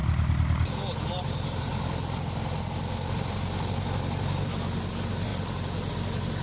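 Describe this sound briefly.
Light aircraft's propeller engine starting, heard from inside the cockpit.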